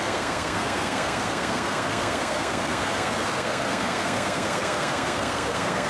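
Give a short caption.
Whitewater rapids of a forest creek rushing steadily: an even, unbroken rush of water.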